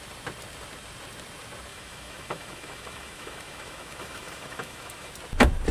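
Rain falling on a car, heard from inside the cabin: a steady hiss with scattered drops ticking on the roof and windshield. Near the end comes a loud, short thump and rustle, the car door being opened.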